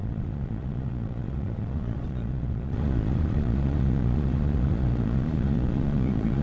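Steady low rumble of a car on the road, heard from inside the cabin. It gets a little louder about two and a half seconds in.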